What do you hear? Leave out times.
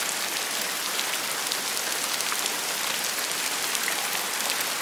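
Steady rain pattering on forest leaves, with many sharp individual drops ticking through the even hiss.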